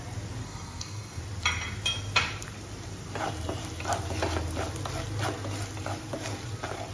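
Wooden spatula stirring and scraping vegetables in a non-stick kadai, with short irregular knocks against the pan. A few sharper clicks come about one and a half seconds in. A low steady hum runs underneath.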